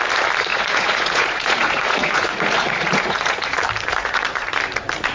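Audience applauding, dense at first, then thinning to scattered claps and dying away near the end.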